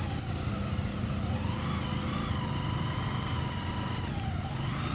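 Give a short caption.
Street traffic: vehicle engines running with a steady low rumble, broken by several short high-pitched beeps.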